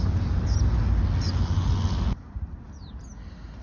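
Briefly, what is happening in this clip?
Light metallic clicks and taps of a folding metal windscreen and mess tin being handled on a small camp stove, over steady outdoor background noise.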